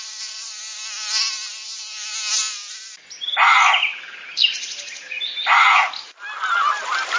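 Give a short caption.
A run of short clips of different animal and bird calls, cut one after another.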